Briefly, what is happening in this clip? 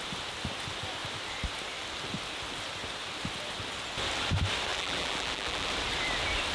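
Steady rain falling on the tea bushes and ground, an even hiss with scattered small drop ticks.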